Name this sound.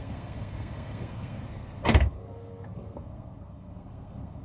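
car door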